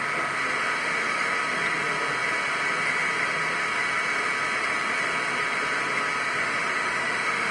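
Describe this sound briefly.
A steady, unchanging buzzing drone with a fixed high whine in it and no distinct events.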